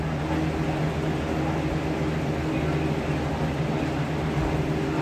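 Electric fan running steadily: a low even hum with a whir of moving air.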